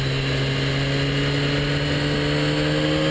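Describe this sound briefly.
Motorcycle engine running at a steady cruise over a constant rush of wind and road noise.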